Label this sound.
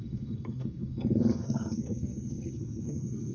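car engine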